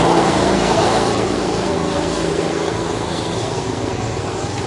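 A passing motor vehicle's engine hum fading gradually into the distance.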